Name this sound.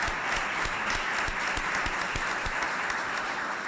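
applause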